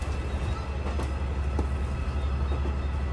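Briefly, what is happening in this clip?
Cabin noise of a moving diesel railcar.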